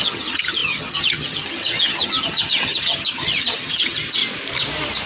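Chickens peeping: many short, high, falling peeps overlapping, several a second throughout.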